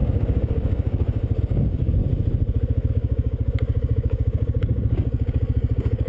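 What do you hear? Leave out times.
Honda 500 Trail Edition ATV engine running under way on a gravel trail.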